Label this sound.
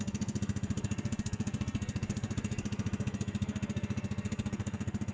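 boat engine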